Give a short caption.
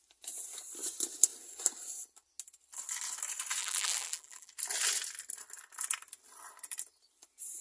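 Fine grit shaken out of a small packet and scattered over a model mountain and road.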